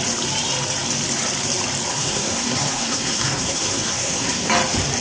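Thick beef curry sizzling steadily as it cooks down in a non-stick pan, with a wooden spatula stirring it and knocking once against the pan about four and a half seconds in.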